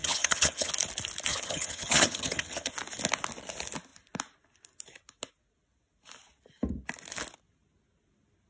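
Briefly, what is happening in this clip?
The plastic wrapper of a Harry Potter Chocolate Frog crinkles and tears as it is opened by hand.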